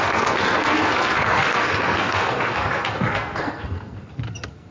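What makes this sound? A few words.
applause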